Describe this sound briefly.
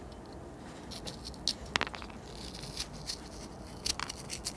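Steel spoon blade of an old Ontario Knife Co. spoon knife scraping the seeds and white ribs out of a halved jalapeño pepper.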